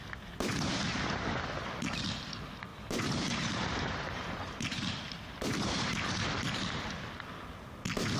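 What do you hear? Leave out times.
Aerial firework shells going off one after another in a display.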